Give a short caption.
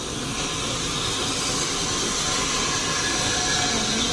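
Narrow-gauge steam locomotive hissing.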